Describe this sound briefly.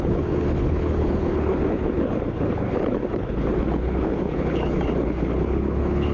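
Motorcycle engine running steadily under way on a rough road, with wind buffeting the bike-mounted camera's microphone.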